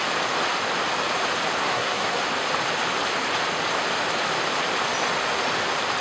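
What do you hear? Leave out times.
Shallow rocky stream running, a steady, even rush of water that does not change.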